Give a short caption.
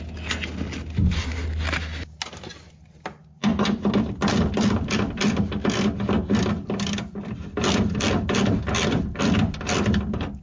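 Repeated clicking, knocking and rubbing of the window glass and regulator parts being worked by hand inside a Honda Civic door, in three bursts with short pauses between them.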